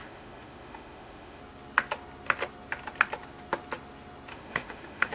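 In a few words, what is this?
computer keyboard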